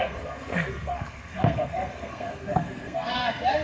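A ball struck twice during a foot-volleyball rally: two sharp thuds about a second apart, the first the louder, with people's voices in the background.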